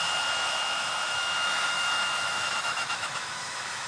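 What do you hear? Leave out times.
Rolls-Royce Spey turbofan engines of a Hawker Siddeley Nimrod running at high power on the ground: a loud, steady jet rush with a high whine.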